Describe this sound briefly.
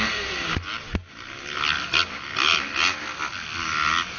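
Motocross bike engines revving hard under race load: the rider's own bike is closest, its pitch rising and falling as it accelerates and shifts, with other dirt bikes running alongside. Frequent sharp knocks from the bike hitting the rough track are mixed in, heard from a helmet-mounted camera.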